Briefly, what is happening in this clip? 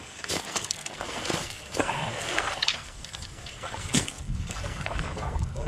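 Footsteps crunching on a loose shale-and-gravel beach in irregular steps, with lake water lapping at the shore behind.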